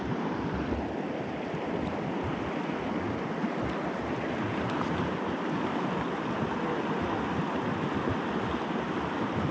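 Fast-flowing mountain river rushing over rocks: a steady, even rush of water.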